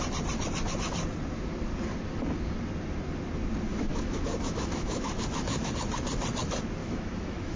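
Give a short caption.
Small hacksaw cutting through the plastic casing of a water-purifier filter cartridge in quick, regular strokes. The sawing comes in three spells with short pauses between.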